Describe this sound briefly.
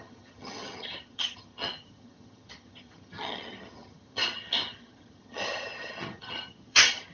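A woman breathing hard from exertion during dumbbell chest presses, faint.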